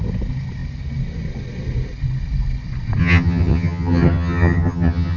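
Underwater sound picked up by a diver's camera: a steady low rumble of water noise, with a sharp click just over three seconds in and a rush of hissing noise shortly after.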